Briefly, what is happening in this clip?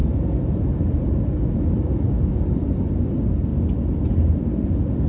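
Airliner cabin noise: a loud, steady low rumble of engines and airflow heard from a window seat, with a faint steady hum on top.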